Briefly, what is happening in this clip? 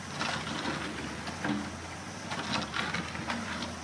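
Halla 130 wheel excavator's diesel engine running steadily and pulling harder for stretches as it digs.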